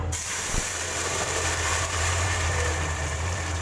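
Wet blended chilli and onion paste poured into hot cooking oil in a stainless steel pot, sizzling loudly. The sizzle starts suddenly about a third of a second in as the paste hits the oil and keeps going steadily: the start of frying the spice paste.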